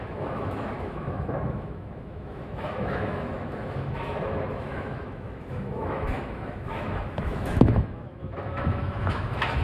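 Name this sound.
bowling pins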